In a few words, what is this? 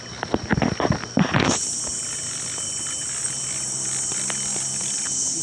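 insects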